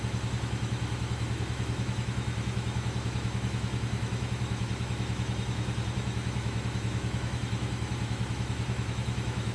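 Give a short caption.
Front-loading washing machine running, a steady low motor hum with a fast, even pulse that does not change.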